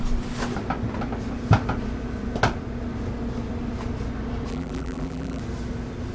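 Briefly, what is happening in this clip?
Food-prep handling sounds: scattered clinks and knocks of a utensil and hands against a steel pot.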